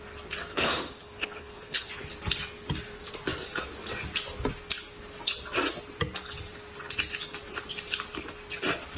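Close-miked eating sounds of a person eating braised fish: wet chewing, lip smacks and several short slurps, with chopsticks clicking against the plate.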